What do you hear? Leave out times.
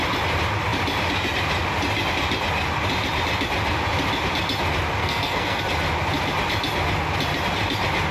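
Passenger train crossing a steel truss railway bridge: a heavy rumble with rhythmic wheel clatter over the rail joints.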